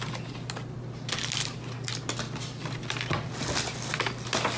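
Toy packaging wrapper being peeled and handled: a run of small irregular crinkles and clicks, sparse at first and busier from about one and a half seconds in.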